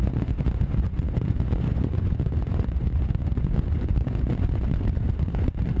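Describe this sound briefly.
Honda Varadero motorcycle riding at steady cruising speed: wind buffeting the mounted camera's microphone in a steady low rumble, with the V-twin engine and tyre noise underneath.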